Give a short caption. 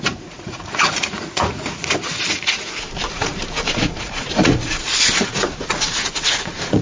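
Irregular small clicks, rattles and knocks of gloved hands working the plastic electrical connector and air-line fittings on a Mercedes W212 Airmatic suspension compressor, with a few sharper clicks spread through.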